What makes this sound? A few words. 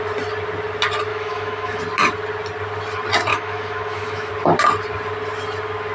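mixing bowl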